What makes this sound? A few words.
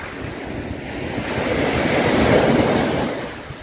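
sea waves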